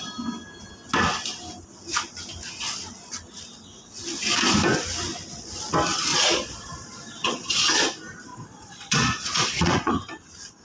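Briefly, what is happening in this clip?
A long-handled metal scraper stirring a stiff mix of lac and abrasive grit in a large metal wok (kadai).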